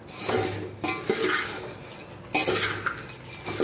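A metal spoon stirring popped sorghum (jowar dhani) and peanuts in a large metal pot: the spoon scrapes and clinks against the pot, and the dry puffed grains rustle. There are several separate stirring strokes, each starting sharply and trailing off.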